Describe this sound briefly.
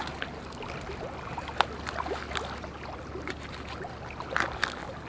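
Knife working through a bass as it is split open along the back: irregular small cuts, scrapes and crunches, a few of them sharper.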